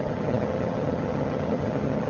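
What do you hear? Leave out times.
Light aircraft's engine running steadily, heard from inside the cabin.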